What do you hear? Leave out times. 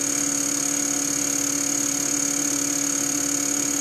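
Diesel injector test bench running with a Bosch piezo injector on test.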